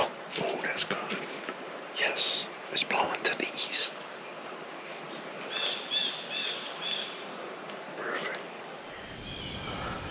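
Blue jays calling, with a short run of about five repeated calls midway, over a steady high-pitched insect drone. Rustling of camouflage clothing and gear near the start.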